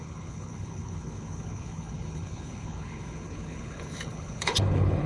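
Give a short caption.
Car-hauler truck's diesel engine idling in a steady low hum, with a few sharp metal knocks from the trailer decks and ramps.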